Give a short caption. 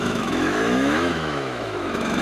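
Dirt bike engine revving up and down over and over.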